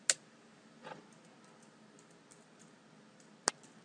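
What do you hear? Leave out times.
Computer keyboard keystrokes: a handful of separate, unevenly spaced key clicks.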